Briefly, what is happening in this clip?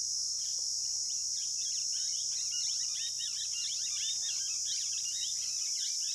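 Cicada calling: a loud, steady, high-pitched buzz that never breaks.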